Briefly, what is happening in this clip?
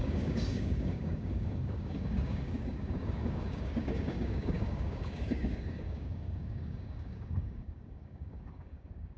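Freight cars of an Ohio Central train rolling past, wheels clattering on the rails.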